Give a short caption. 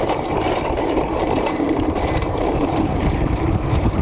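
Mountain bike rolling fast over cobblestones: a continuous loud rumble of the tyres drumming on the stones, with a rapid rattling of the bike shaking over the bumps.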